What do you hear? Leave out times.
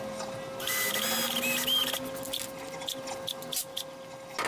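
Cordless drill run in two short bursts with a high motor whine.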